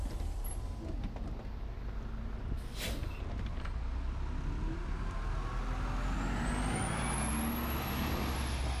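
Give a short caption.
City transit bus driving.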